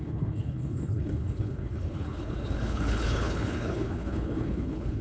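Steady low road rumble of a car on the move, with a rush of noise swelling and fading around the middle.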